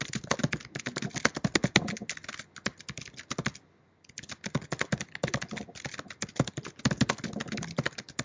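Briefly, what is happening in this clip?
Typing on a computer keyboard: quick runs of key clicks with short pauses between them.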